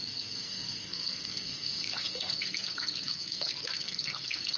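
Water dripping and trickling into a bucket of water, getting busier about two seconds in, as water is blown through the tubes of a pop-can putt-putt boat engine to prime it. Crickets chirp steadily behind.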